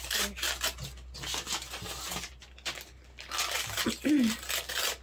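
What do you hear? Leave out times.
A small patterned plastic accessory bag crinkling and tearing in several bursts as it is pulled open by hand.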